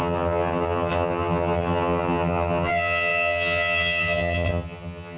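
Rumble of a passenger train running on the rails, heard from inside the carriage. About two and a half seconds in it cuts abruptly to one steady train horn blast lasting about two seconds, followed by a low hum.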